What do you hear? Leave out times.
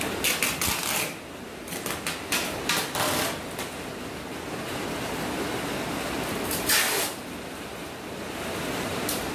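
Packing a plastic-wrapped box by hand: clear packing tape pulled off the roll in a few short screeching strips, with plastic wrap handled in between.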